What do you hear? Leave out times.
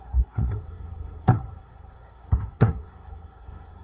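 Computer keyboard keys struck one at a time, about a dozen irregular sharp clicks with uneven gaps, some loud, over a steady low hum.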